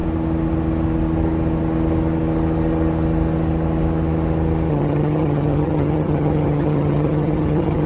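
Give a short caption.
Peterbilt semi truck's diesel engine droning at a steady pitch at highway cruise, with tyre and road noise.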